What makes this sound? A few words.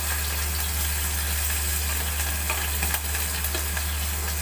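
frying fish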